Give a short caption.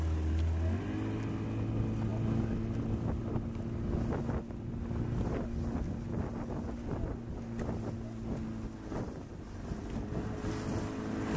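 Coaching launch's motor running steadily under way.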